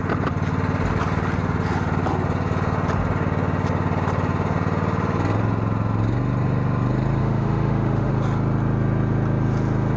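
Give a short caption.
The 13-horsepower engine of a high-pressure sewer jetter runs steadily while a jetting nozzle is tested.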